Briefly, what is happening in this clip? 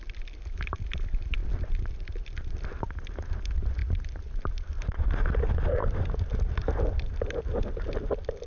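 Muffled underwater sound picked up by a camera held below the surface: a low rumble of water moving around it, with many scattered sharp clicks and crackles.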